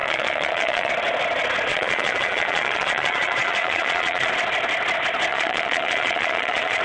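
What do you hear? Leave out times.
Lincoln Mark VIII's 4.6-litre DOHC V8 idling with a loud, fast, steady clatter and a high whine, which the owner takes as a sign the engine is not doing well.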